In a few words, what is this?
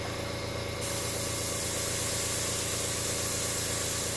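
airbrush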